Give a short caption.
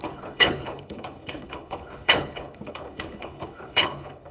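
Old diesel fuel injector for a D24-type engine being popped on a hand-lever injector tester.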